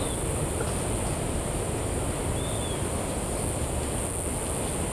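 Outdoor tropical ambience: a steady high insect buzz over a constant rushing background noise, with two short high chirps, one at the start and one about two and a half seconds in.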